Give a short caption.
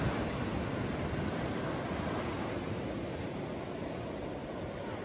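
Black Sea surf breaking and washing up on a sandy shore, a steady rushing, with wind rumbling on the microphone.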